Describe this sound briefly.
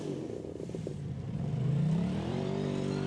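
A Polaris RZR side-by-side's engine working in deep mud.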